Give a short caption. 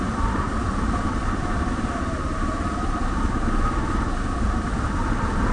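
Suzuki DR650's single-cylinder engine running at a steady pace while the bike is ridden along a gravel road, with a continuous low rumble beneath it.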